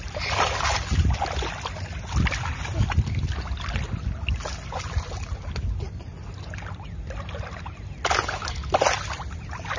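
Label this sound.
water splashing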